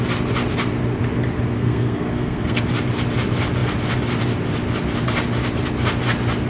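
Stiff, cut-down stubby paintbrush dabbing paint into upholstery fabric, quick repeated strokes at about four half a second in two runs with a pause between. A steady low hum underneath.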